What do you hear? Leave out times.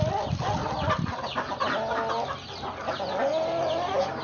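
A flock of domestic chickens clucking continuously while feeding, many birds calling over each other.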